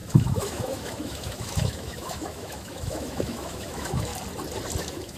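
Sea water sloshing and trickling in the gaps between the concrete blocks of a breakwater, with low irregular bumps now and then.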